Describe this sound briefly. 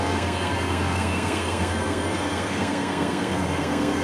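Freight train passing close by.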